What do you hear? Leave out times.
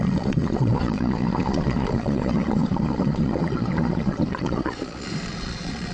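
Scuba diver breathing through a regulator underwater: long gurgling rumbles of exhaled bubbles alternate with quieter hissing inhales, a few breaths in all.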